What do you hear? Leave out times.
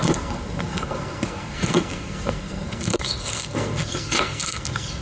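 Kitchen knife cutting vegetables on a wooden cutting board.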